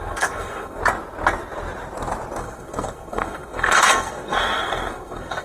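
An old towed hay implement clattering and ratcheting as it is pulled over cut hay: irregular metal clicks and knocks, with one loud clank about three and a half seconds in.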